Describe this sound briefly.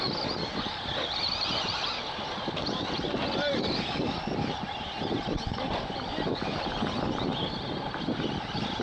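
Electric RC stadium trucks racing on a dirt track: high motor whines rising and falling as they speed past, over a steady rushing noise, with a few sharp knocks.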